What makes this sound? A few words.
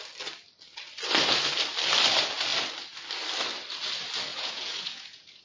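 plastic wrapper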